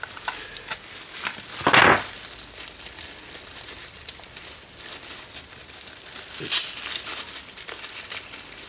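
A discharged LiPo cell's aluminium-laminate pouch being torn and crumpled by gloved hands. There is one short, loud rip about two seconds in, then faint crinkling of foil and thin plastic gloves, with a small flurry near the end.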